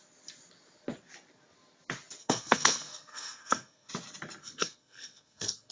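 Handling noise: an irregular run of knocks and clatters as a printed picture panel and the camera are moved about, thickest and loudest about two and a half seconds in, over a faint steady hum.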